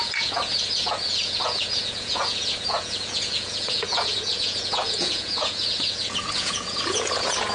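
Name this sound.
chicken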